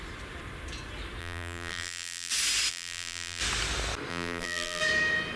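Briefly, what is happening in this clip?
Diesel locomotive rumbling at idle.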